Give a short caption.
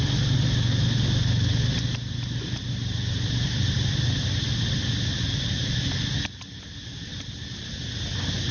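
Steady outdoor ambience.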